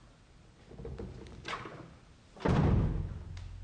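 Pickup truck tailgate being raised and slammed shut: one loud, heavy slam about two and a half seconds in, after some quieter handling sounds.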